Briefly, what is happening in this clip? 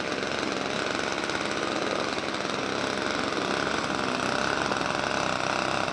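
Small single-stage walk-behind snowblower running steadily as it is pushed along, clearing snow, its engine pitch wavering slightly as it works.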